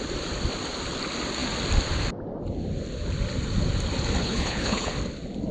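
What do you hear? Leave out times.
Surf and water washing around the microphone.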